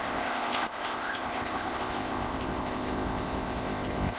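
EMD GR12 diesel-electric locomotive's 12-cylinder 567 two-stroke engine running steadily close by, a continuous deep rumble that dips briefly about a second in.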